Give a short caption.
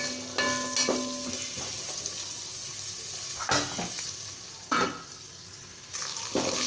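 Potato, carrot and onion pieces frying in oil in an aluminium pot: a steady sizzle, with a spatula scraping and knocking against the pot, which rings briefly after some knocks.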